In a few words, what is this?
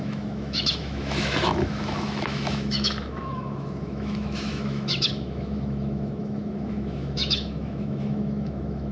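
bird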